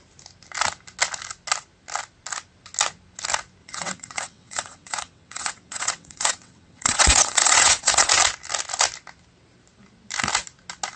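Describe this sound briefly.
Stickerless 3x3 speedcube's layers being turned, clicking and clacking.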